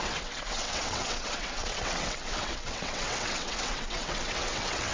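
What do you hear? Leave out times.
Clear plastic wrapping crinkling and rustling as a rolled foam mattress is pulled out of its bag, faint and irregular.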